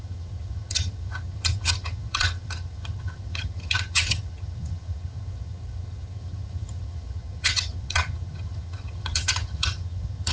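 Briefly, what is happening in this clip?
Sparse, light clicks and taps of a plastic spatula and thin stick against a tabletop, clear slime and a plastic makeup palette as glitter makeup is scraped and mixed, some in quick pairs, over a faint low hum.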